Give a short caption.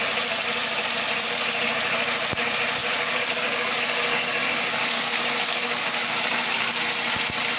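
Mini tractor engine running steadily under load, driving a sugarcane de-trashing machine whose spinning rotors strip the dry leaves from the cane: a loud, unbroken mechanical drone with a steady whine.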